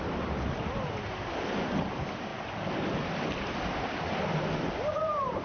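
Steady rushing noise of wind and water, with faint rising-and-falling calls, like distant voices, about a second in and again near the end.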